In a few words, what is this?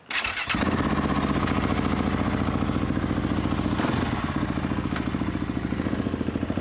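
motorcycle engine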